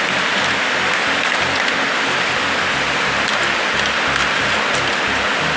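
Steady rush of forced air from a 12-volt blower fan driving into a charcoal-fired melting furnace, with scattered small clicks over it.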